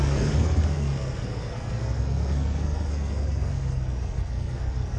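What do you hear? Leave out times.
4x4 engine running at low speed with a steady low drone, under a hiss of tyres rolling through water on the tunnel floor.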